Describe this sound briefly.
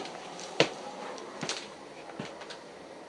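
Footsteps on wooden stairs and a wooden floor.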